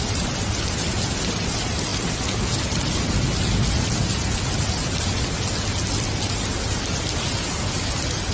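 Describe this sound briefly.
Steady rain falling.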